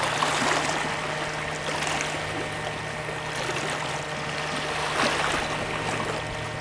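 Sea water washing against the shore, swelling and easing every second or two, over a low steady hum.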